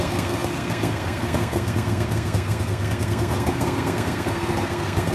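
Homemade helicopter's engine idling on its drive test rig. It runs with a steady low hum and a rattle of fine clicks.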